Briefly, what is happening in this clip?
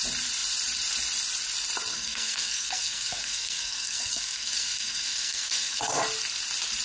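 Chopped onions sizzling in hot fat in a nonstick pan and being stirred with a silicone spatula, with scattered light knocks.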